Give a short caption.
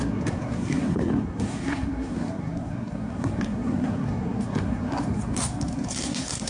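Clear cellophane shrink-wrap on a cosmetics box crinkling and tearing in irregular crackles as it is cut with scissors and peeled off.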